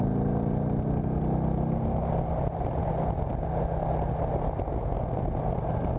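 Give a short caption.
Motorcycle engine running under way on a winding climb.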